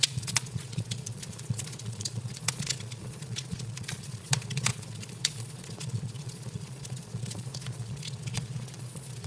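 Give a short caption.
Wood fire burning in a fireplace, crackling with frequent irregular pops over a steady low rumble.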